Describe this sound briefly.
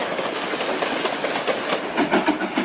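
Steam whistle of Durango & Silverton K-37 locomotive 493 blowing the grade-crossing signal: long, long, short, long.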